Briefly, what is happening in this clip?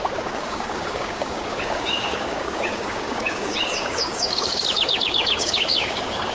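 A forest brook running steadily over rocks, with songbirds singing over it.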